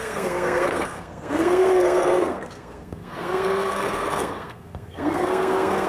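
Immersion blender running in a stainless steel bowl of hot custard base, blending in cream cheese for a cream cheese ice cream. The motor runs in four short spells with brief pauses, its pitch rising as each starts and dropping as it stops.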